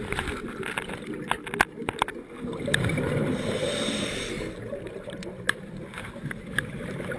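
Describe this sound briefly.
Scuba diver breathing through a regulator underwater.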